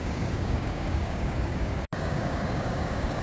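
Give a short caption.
Mountain river rushing over a rocky bed, a steady roar of water, with wind buffeting the microphone.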